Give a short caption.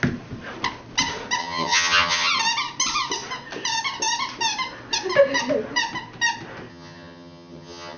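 A dog chewing a squeaky toy.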